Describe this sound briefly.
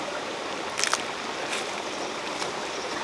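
A wok of fish soup boiling hard and bubbling, with a stream running steadily behind it and scattered sharp clicks.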